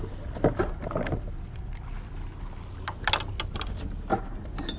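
Plastic bucket lid being pried open and gear handled on a paddleboard: several sharp clicks and knocks, over a low steady rumble.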